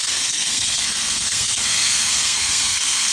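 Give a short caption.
LMS Princess Royal class Pacific No. 6201 Princess Elizabeth hissing loudly as steam blows from its open cylinder drain cocks while it pulls slowly away.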